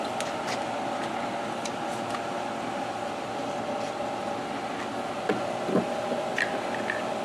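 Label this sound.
plastic parts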